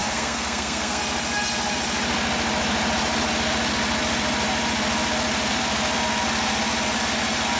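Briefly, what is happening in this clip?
Sawmill machinery running steadily with a constant engine-like drone.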